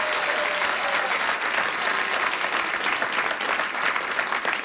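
Studio audience applauding, a dense steady clapping that begins to thin out near the end.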